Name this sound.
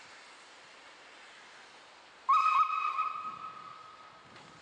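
steam whistle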